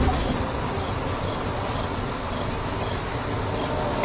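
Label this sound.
cricket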